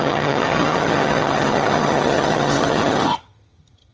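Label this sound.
gas torch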